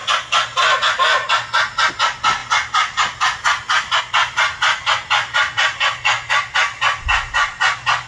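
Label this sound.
model train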